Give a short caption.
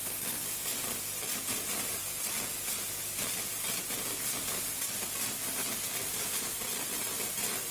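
Espresso machine steam wand venting steam in a steady hiss, with a constant crackle running through it.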